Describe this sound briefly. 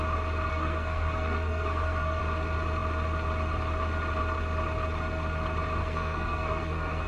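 John Deere 1025R compact tractor's three-cylinder diesel engine running steadily under load while driving the front snow blower through heavy wet snow. The low engine drone carries a steady higher whine above it.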